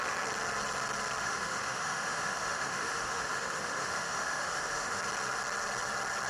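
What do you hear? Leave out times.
Rotax 582 two-stroke engine and propeller of a Chinook Plus 2 ultralight, throttled back for landing and running with a steady drone, along with airflow noise. The drone eases slightly lower as the plane rolls out on the runway.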